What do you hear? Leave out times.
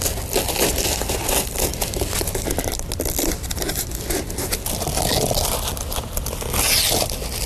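Strips of white-backed hook-and-loop (Velcro) tape being handled and laid along the carpet edges of a molded bed liner: quiet, scattered rustling and ripping, with a few sharp clicks.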